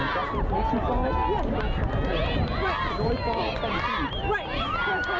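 Spectators talking and shouting over one another, many overlapping voices, with one long held shout near the end.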